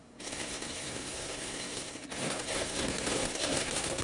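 Lego Technic plastic gear train driven by an electric motor starting up about half a second in and whirring steadily. About two seconds in it gets louder and turns into a fast rattle of clicks as the gears mesh at a different ratio in the rotary gear change.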